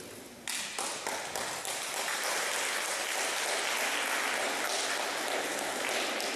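Applause breaking out about half a second in and swelling into steady clapping from many hands.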